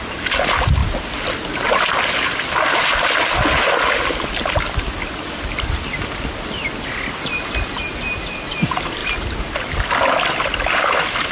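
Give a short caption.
Muddy shallow water splashing and sloshing in irregular bursts as a person wades and works through it with their hands.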